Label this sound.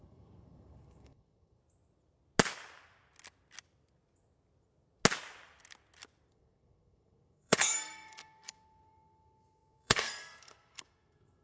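rifle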